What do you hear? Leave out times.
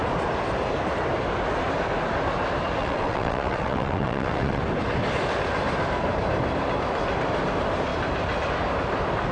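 Freight train flatcars rolling past close by: a loud, steady rumble with the clatter of steel wheels on the rails.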